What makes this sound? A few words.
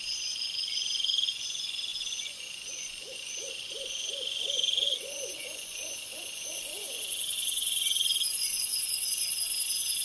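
insects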